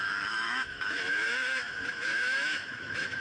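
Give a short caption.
Two-stroke enduro dirt bike engine running close to the microphone on a trail ride.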